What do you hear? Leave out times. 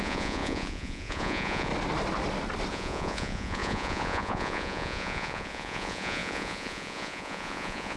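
Specialized Turbo Levo e-mountain bike running fast down a wet dirt trail. Wind buffets the camera's microphone over the tyre noise, and the bike rattles and knocks over bumps.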